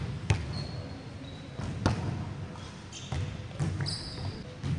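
A volleyball being hit and bouncing on a wooden gym court: a sharp smack every second or so, echoing in a large sports hall. Short high squeaks of sneakers on the floor come in twice.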